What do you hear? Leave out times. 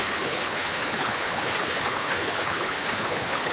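Heavy downpour: a steady, even rush of rain on the flooded pavement and on the tarpaulin canopies overhead, with water streaming off the canopy edges.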